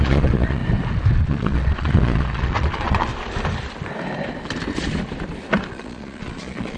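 Mountain bike being ridden over a rooty, muddy trail: wind buffets the microphone while the tyres and frame rattle and knock over the roots. The rush of wind and rumble drops off about three and a half seconds in, leaving scattered sharp clicks.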